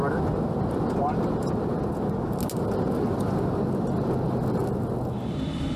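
Steady rushing jet noise of a Lockheed U-2 spy plane touching down and rolling along the runway, with a low steady hum underneath. The sound changes character slightly near the end.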